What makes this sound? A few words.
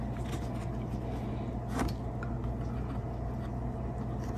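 room tone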